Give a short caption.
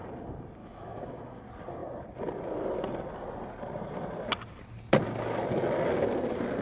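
Skateboard wheels rolling over rough asphalt.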